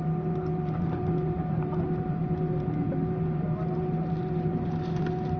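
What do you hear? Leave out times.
Airbus A320 cabin noise while taxiing after landing: a steady engine hum with several clear tones.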